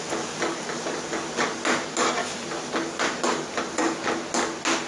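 A steel spoon stirring thick tomato-onion masala in a nonstick frying pan, knocking and scraping against the pan in irregular strokes. The strokes are sparse at first and come about two or three a second from about one and a half seconds in.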